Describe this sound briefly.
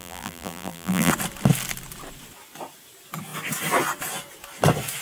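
Quail pecking grain off a cardboard trap floor: irregular light taps and patter, with a few louder clusters of knocks.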